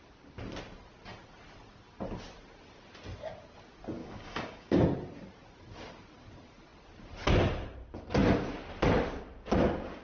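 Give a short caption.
A person hitting a large fabric beanbag cushion with her hands.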